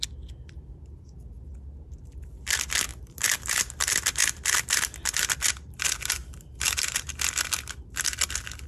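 Angstrom Studio MoYu WeiLong WR M 3x3 speed cube being turned fast in the hands: rapid plastic clicking and scraping of the layers, starting about two and a half seconds in after a few faint clicks.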